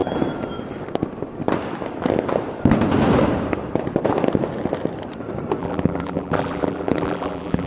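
Fireworks going off: a constant run of bangs and crackles from bursting shells and firecrackers, with one louder bang about three seconds in.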